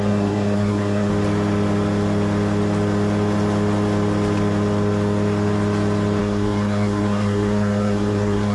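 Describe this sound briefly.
Steady cruise drone of a Titan Tornado light aircraft's engine and propeller, heard from inside the cockpit.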